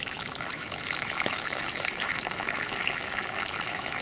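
Tea bubbling at a boil in a pot over a wood campfire, a dense, irregular bubbling crackle.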